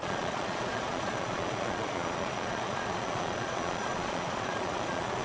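A steady, loud mechanical rushing drone with faint high whines, cutting in suddenly just after the start.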